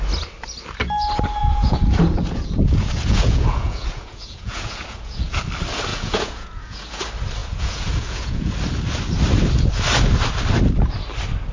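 Plastic bags rustling and crinkling and a plastic fuel funnel being handled, in many short irregular crackles over a low rumble, with a brief steady tone about half a second in.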